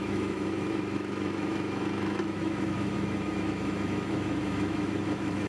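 Wood lathe running at speed, spinning a wooden sphere: a steady motor hum under a hiss of abrasive on the turning wood, with fine sanding dust flying off. It cuts off suddenly near the end.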